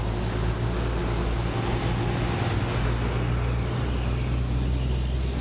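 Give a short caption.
Fire engines passing slowly, their diesel engines running steadily.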